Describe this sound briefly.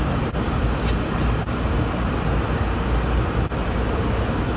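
Steady low rumbling background noise, with a handful of sharp metal clicks from a hydrant wrench, extended with unistrut, working in the valve of a Smith ground hydrant.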